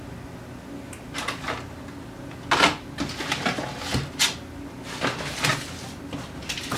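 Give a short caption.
Paper card and plastic album page being handled on a desk: a scattered series of short clicks, taps and rustles.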